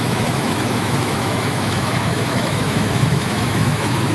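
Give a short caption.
Steady rolling noise of a ride-on miniature railway train travelling along its track, heard from aboard, with people's voices in the background.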